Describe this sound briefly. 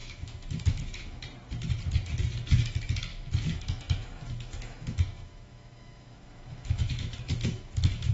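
Typing on a computer keyboard: fast runs of key clicks in spurts, with short pauses between them.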